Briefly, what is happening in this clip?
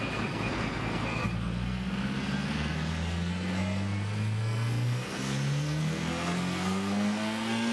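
Turbocharged Honda S2000 four-cylinder at full throttle on a dyno pull, its exhaust running through a high-flow catalytic converter.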